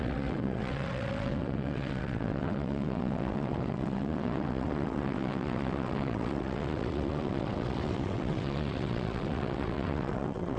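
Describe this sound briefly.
Sport motorcycle engine pulling along at speed, its pitch rising and falling with throttle and gear changes through the bends, under heavy wind rush on the microphone.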